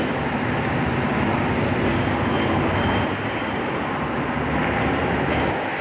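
Steady rumble of heavy city street traffic, fading in at the start.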